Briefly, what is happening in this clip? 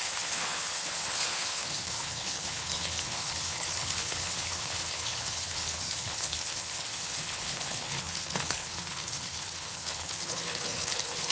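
Goat tripe sizzling as it fries in oil in a karahi, the added water having cooked off so it is now frying dry.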